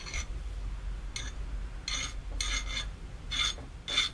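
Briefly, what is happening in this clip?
Hand file stroking back and forth across the edge of a steel ring, taking off a burr and a couple of high spots.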